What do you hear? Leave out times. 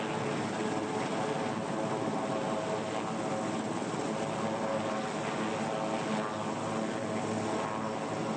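Aircraft engines running with a steady, unbroken drone of several humming tones.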